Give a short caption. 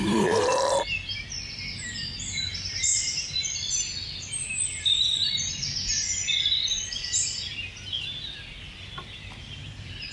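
Background of many small birds chirping.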